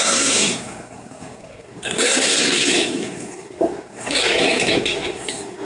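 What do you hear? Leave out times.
Soft, intermittent scraping and rustling of small die-cast toy cars being set down and slid into a row on a wooden floor, in several short bursts with brief quiet gaps.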